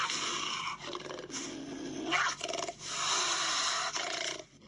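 Recorded puma call played from a children's animal-sounds app through a tablet speaker: several rough, noisy bursts, the longest about three seconds in, ending shortly before the end.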